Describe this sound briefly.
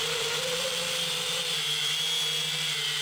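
FPV quadcopter's brushless motors and propellers whining.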